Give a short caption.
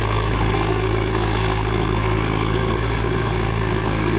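Sonalika DI 750 III tractor's diesel engine running steadily as it pulls a loaded trolley through soft, muddy ground.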